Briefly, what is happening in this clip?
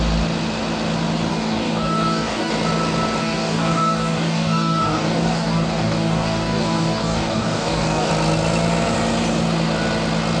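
John Deere self-propelled sprayer's diesel engine running steadily as the machine moves slowly.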